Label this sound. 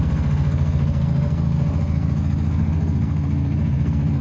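scooter engine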